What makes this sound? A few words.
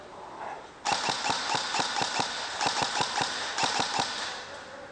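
airsoft gun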